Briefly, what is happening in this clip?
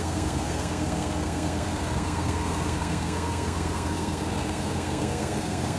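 A tractor engine running steadily under load, driving a threshing machine as straw is fed in, the two making one continuous loud drone.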